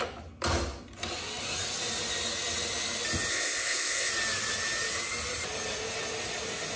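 A knock about half a second in, then a cordless drill running steadily as it drives screws out of a generator's plastic fuel tank, its pitch sagging slightly midway as the load changes.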